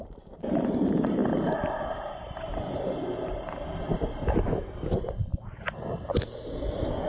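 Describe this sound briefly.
Muffled underwater sound of moving water from a submerged camera while snorkeling.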